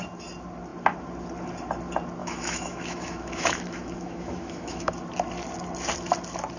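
Large kitchen knife and carving fork cutting up a roasted chicken on a wooden cutting board: scattered sharp clicks and taps as the blade meets the board and the fork knocks against it, over a steady low hum.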